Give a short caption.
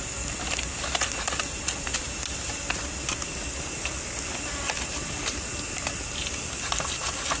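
Scattered sharp clicks and cracks of a knife and fingers working through a cooked king crab's shell and meat in a metal tray.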